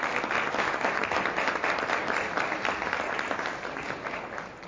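Audience applauding in a hall, loudest in the first few seconds and fading out near the end.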